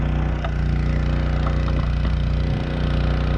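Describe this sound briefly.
Small engine of the generator and water-pump rig running steadily under load, pumping water from a tank through a pipe.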